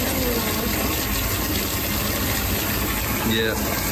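Water from a wall tap pouring into a birth pool, giving a steady, even rush.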